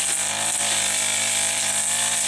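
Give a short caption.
Chinese-made Honda-type four-stroke backpack brush cutter running at working speed while cutting through tall grass and weeds. Its engine pitch wavers up and down as the load on the cutting head changes, over a steady high hiss.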